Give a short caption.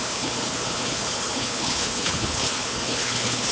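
Bone-in pork chops sizzling steadily on a hot ridged stovetop grill pan, with green beans charring in a pan beside them.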